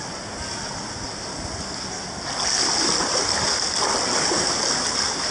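Pool water splashing and lapping as a snorkelling swimmer moves at the surface, getting louder and more irregular about halfway through, over the steady hum of an indoor pool hall.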